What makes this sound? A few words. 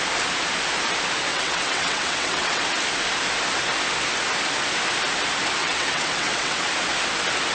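rain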